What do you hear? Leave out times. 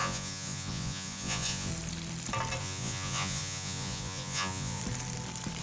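Food sizzling in a pan on a stove, a steady frying hiss, with a spoon stirring and several sharp clinks of a utensil against the pan.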